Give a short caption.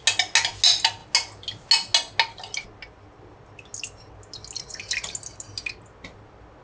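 A metal spoon stirring and clinking in a glass jug of sauce.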